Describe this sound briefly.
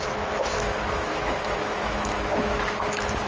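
Close-miked chewing and mouth sounds of a person eating rice and curry by hand, with scattered small wet clicks as fingers mix rice on the plate, over a faint steady hum.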